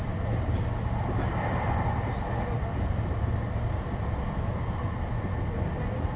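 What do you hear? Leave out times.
Meitetsu Inuyama Line electric train running at speed, heard from the front of the passenger cab: a steady low rumble of wheels on rails and running gear.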